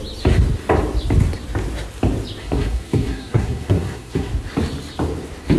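Footsteps going down a flight of indoor stairs at a steady pace, about two steps a second.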